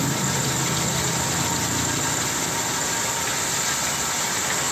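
Homemade cylinder honing machine running steadily, its abrasive hone spinning in an engine block's cylinder bore while it is stroked up and down by hand.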